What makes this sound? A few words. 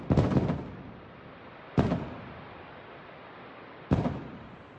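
fireworks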